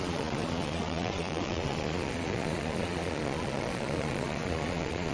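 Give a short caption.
Shallow mountain river rushing over rocks, a steady even roar of white water.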